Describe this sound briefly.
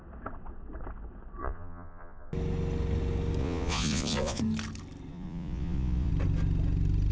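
Car tyre crushing objects on asphalt.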